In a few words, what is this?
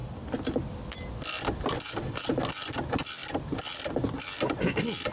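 ratchet wrench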